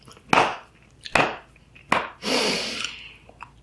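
Three sharp clicks about a second apart, then a short rustle, as a chocolate is handled and unwrapped before it goes into the mouth.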